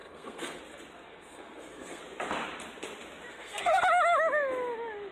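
Bowling-alley din, with a short thud about two and a half seconds in as a bowling ball is let go onto the lane, then a loud wavering cry falling in pitch from a person's voice.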